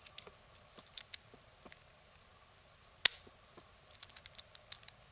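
Master Lock 1534D combination padlock being handled: light scattered clicks and rattles of its metal shackle and lettered dials, with one sharp metallic click a little past halfway.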